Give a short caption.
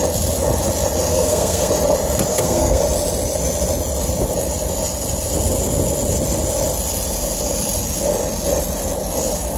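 Brazing torch flame burning steadily against a condenser coil joint, a continuous even rushing noise with hiss, as the joint is heated to braze a refrigerant leak.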